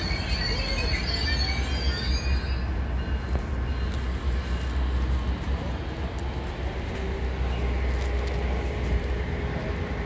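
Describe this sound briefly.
Amtrak Cascades Talgo passenger train at the station.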